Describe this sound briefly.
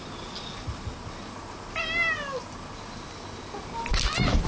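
Domestic cats meowing over and over as they beg for food.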